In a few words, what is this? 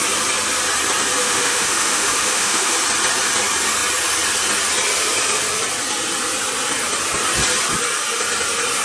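hair dryer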